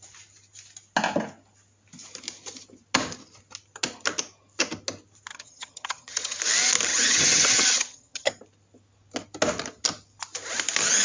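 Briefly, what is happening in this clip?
Scattered clicks and knocks of plastic engine covers being handled and pried loose on a Briggs & Stratton mower engine.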